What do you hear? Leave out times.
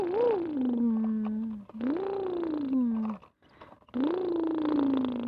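A person's voice making engine noises for a toy bulldozer pushed by hand: long hummed notes that rise and fall in pitch, in three main stretches with short breaks.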